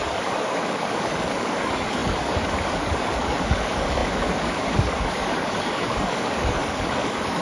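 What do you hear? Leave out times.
Shallow river rippling steadily over cobbles and small riffles, an even, unbroken rush of water.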